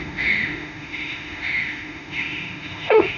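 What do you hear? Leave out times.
Sharp, repeated clucking bird calls: a quick run of about seven notes.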